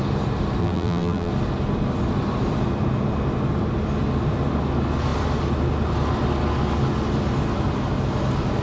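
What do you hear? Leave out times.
Renault Clio's engine and tyre noise heard from inside the cabin while driving, a steady low hum over road rumble.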